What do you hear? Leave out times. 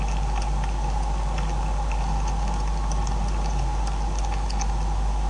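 Beavers chewing and crunching feed close to the microphone: faint, irregular small crunches and ticks over a steady hum.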